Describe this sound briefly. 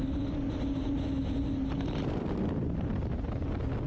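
Jet ski engine running at a steady cruising pitch with wind rushing over the microphone.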